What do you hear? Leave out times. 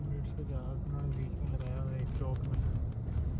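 Inside a moving bus.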